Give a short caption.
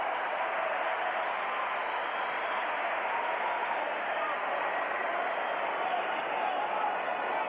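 Hockey arena crowd: a steady din of many voices at a constant level.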